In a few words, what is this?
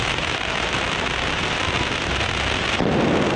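firework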